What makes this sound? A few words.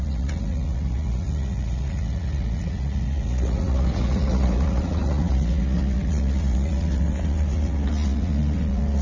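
excavator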